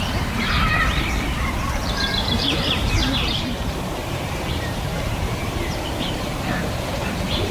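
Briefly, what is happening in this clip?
Outdoor lakeside ambience: a low, steady rumble with birds chirping briefly here and there.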